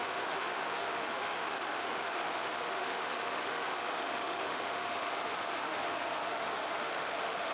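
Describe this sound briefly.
Briggs & Stratton 12 HP I/C lawn-mower engine running steadily on a rich mixture.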